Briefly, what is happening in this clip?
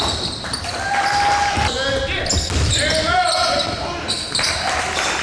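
Basketball game on a hardwood gym floor: the ball bouncing, sneakers squeaking in short high chirps, and players calling out, all echoing in the hall.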